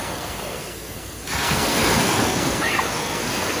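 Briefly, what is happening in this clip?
Small waves breaking and washing up on a sandy beach.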